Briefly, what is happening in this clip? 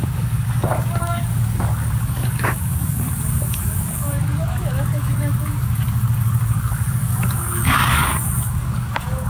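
Horse hoofbeats on an arena's sand footing, a scatter of soft clicks over a steady low hum.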